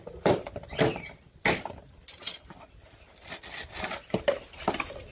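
Machete chopping into the fibrous husk of a dry coconut, four quick strikes about half a second apart, then the loosened husk being torn off the nut by hand with cracking and rustling of fibre.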